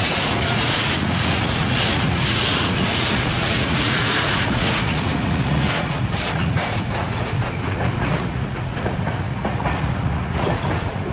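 Freight train of open-top wagons rolling past: a steady rumble of wheels on rail. About five seconds in, the last wagons go by and the sound thins into separate sharp wheel clicks as the train moves away.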